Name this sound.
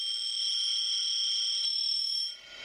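tool grinder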